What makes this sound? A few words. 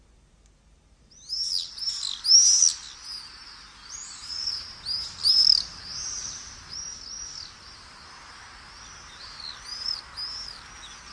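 bird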